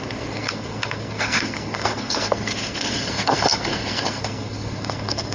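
Paper pages of a coloring book being turned by hand: soft rustles and light taps, with one louder rustle about three seconds in.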